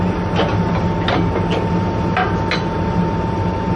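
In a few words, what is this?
tractor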